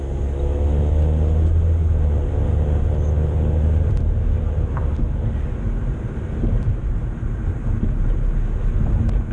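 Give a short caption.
Car heard from inside the cabin. The engine revs up as the car pulls away from a stop.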